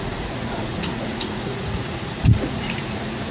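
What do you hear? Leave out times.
Eating at a table.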